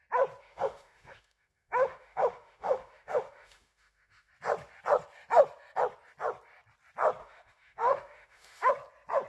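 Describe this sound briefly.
Squirrel dog barking treed, in quick runs of three to six barks with short pauses between, signalling a squirrel up the tree.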